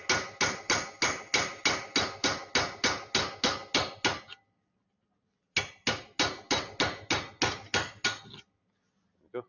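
Hammer blows on a flat cold chisel cutting into a steel workpiece clamped in a bench vise, about four strikes a second with a metallic ring. The blows stop just before halfway, then resume for a shorter run that ends near the end.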